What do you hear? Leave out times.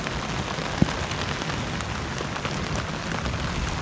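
Heavy rain falling steadily, with many separate drops striking close by.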